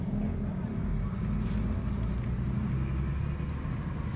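A motor running steadily with a low hum, with a couple of faint ticks about one and a half seconds in and near the end.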